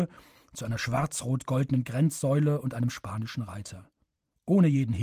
waddekath - hinter dem dorf
Produktion: Deutschlandradio Kultur/Norddeutscher Rundfunk 2009
Diesdorf, Germany, 8 August, ~21:00